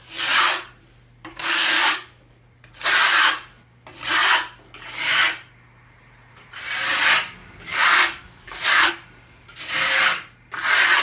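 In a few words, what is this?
trowel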